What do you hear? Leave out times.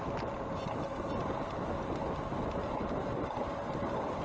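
Steady rumble and rush of a bicycle rolling along a paved path, picked up by a bike-mounted action camera, with car traffic passing on the road alongside.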